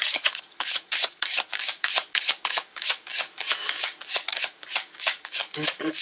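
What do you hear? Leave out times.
A tarot deck shuffled by hand.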